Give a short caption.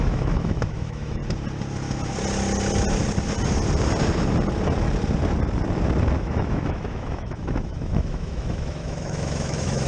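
Go-kart engine at racing speed, heard from on board with heavy wind rush on the microphone.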